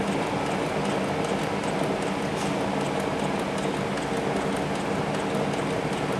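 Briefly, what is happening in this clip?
Hightex 7273BV walking-foot industrial sewing machine, driven through a speed reducer for extra torque, running steadily while it stitches thick 40 mm webbing: a continuous mechanical running sound with a steady hum beneath it.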